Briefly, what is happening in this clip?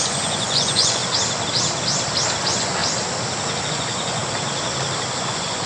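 Steady outdoor hiss with a thin, constant high tone, over which a small bird gives short, sharp high-pitched chirps.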